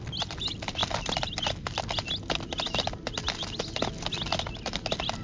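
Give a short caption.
A group of baby chicks peeping continuously while pecking feed from a plastic lid, their beaks tapping on the plastic in quick, irregular clicks.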